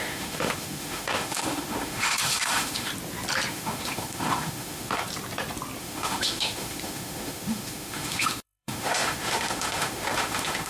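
Water splashing and sloshing in a stainless steel dog bowl as a toddler's hands paddle and slap in it: irregular small splashes, the loudest cluster about two seconds in.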